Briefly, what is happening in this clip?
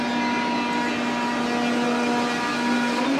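ICE 3 high-speed train's electric traction equipment humming steadily at the platform.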